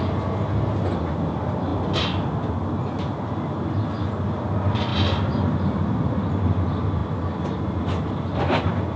Soundscapes > Nature
Garden Recording 1
A random recording from my back garden. Day time. Cutlery being put down, cars passing by, overhead plane passing, birds, and a garden ornament being pushed around in a circle from the wind can be heard. Dual mono recording with a Shotgun mic.